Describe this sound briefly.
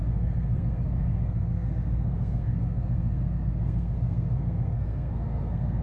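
Adelaide 3000 class diesel-electric railcar running steadily from on board as it stops at a station.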